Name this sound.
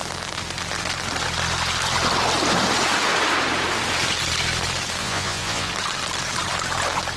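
waves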